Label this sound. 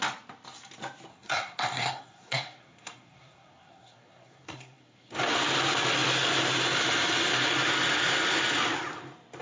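food chopper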